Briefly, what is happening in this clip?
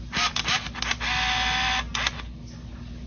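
Olympus mju-II compact film camera being operated: a few light clicks.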